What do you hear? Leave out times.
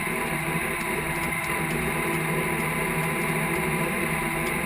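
Case IH tractor's diesel engine running steadily while pulling a field cultivator, heard from inside the cab as a constant drone with a steady high whine on top.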